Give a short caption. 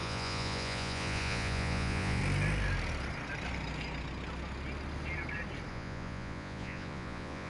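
Road traffic passing close by: car and motorcycle engines come and go, their pitch rising and falling as each one passes, over a steady low rumble.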